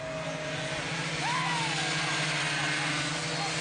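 Racing mini-motorcycle engines buzzing at high revs; the pitch sinks slowly in the first second, then rises and falls again a little later as the sound swells, like a bike coming off the throttle into a corner and revving out of it.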